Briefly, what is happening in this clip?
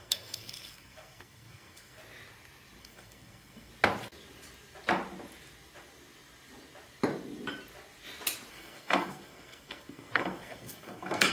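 Knife and china clinking as a rolled sponge cake is cut and slices are set down on porcelain plates, with scattered clinks of a fork on a plate.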